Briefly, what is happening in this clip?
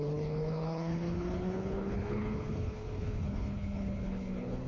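Yamaha Tracer 900's inline-three engine through an M4 slip-on exhaust, ridden hard.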